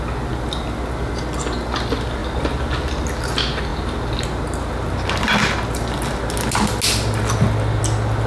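Close-up eating of cooked Dungeness crab: soft chewing and squishing, then a few sharp cracks and clicks as the crab shell is pulled apart, the loudest a little past six and a half seconds in.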